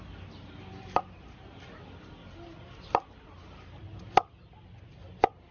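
Cleaver chopping pumpkin on a wooden cutting board: four sharp knocks of the blade striking the board, about one to two seconds apart.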